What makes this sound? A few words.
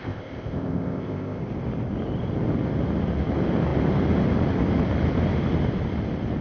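wind noise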